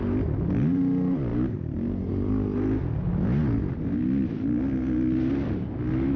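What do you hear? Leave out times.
Honda TRX450R sport quad's single-cylinder four-stroke engine, ridden hard on sand.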